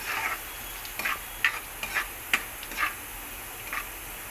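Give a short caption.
A spatula scraping and clicking against a kadhai at irregular intervals as cashews, almonds and charoli are stirred while frying in ghee, with a faint steady sizzle underneath.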